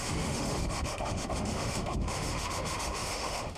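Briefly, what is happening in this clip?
Oil cap being sanded by hand to take off a bubbly coat of spray paint.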